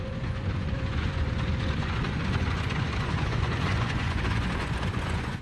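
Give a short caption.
Horse-drawn open carriage on the move: the wheels and body rattling and clattering on a dirt road along with the horses' hooves.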